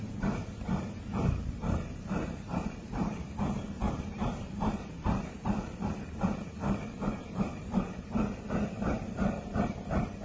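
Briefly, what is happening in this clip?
Steam locomotive chuffing.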